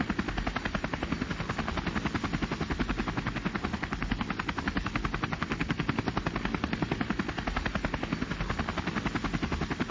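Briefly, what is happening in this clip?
Loud, fast, evenly repeating mechanical chopping pulse with a thin steady high whine above it.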